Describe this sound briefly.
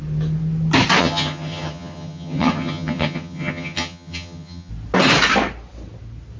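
Small metal switch parts and hand tools being handled and set down on a worktable.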